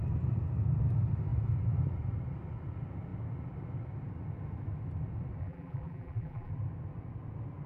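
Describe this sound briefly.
Cabin sound of a Mercedes-Benz E320 CDI turbodiesel under way: a low engine drone and rumble with road noise.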